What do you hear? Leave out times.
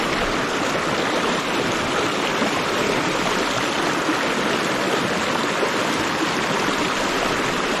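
River water rushing over rocks in a shallow rapid.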